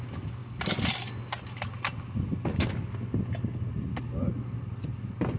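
Recoil starter cord of an old Jonsered chainsaw pulled several times with the throttle held open, each pull a short rasping rattle, over a steady low hum.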